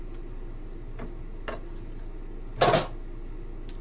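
Trading cards being handled on a table: a few soft clicks and one louder scrape or tap of the card stack about two and a half seconds in, over a steady low hum.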